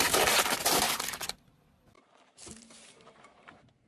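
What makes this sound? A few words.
plastic crushing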